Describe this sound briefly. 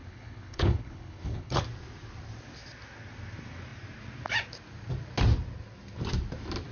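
An RV's wooden cabinet doors being opened and shut by hand: a series of sharp knocks and latch clicks.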